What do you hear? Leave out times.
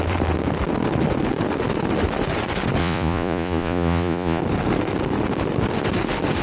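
Dense, unbroken crackle of many firecrackers and fireworks going off at once, steady in loudness.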